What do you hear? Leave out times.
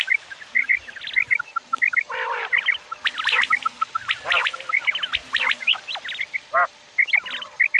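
Common quails calling: dense runs of short, quickly repeated chirping notes from several birds overlapping, with sharp clicks and a few lower, harsher calls now and then.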